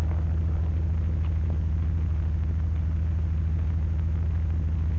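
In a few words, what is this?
airplane engine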